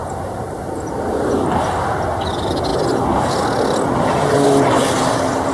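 Steady noise of distant vehicle traffic, growing louder about a second in.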